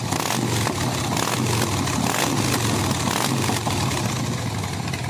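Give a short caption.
Harley-Davidson Fat Boy's V-twin running through a Vance & Hines Big Radius exhaust, idling steadily.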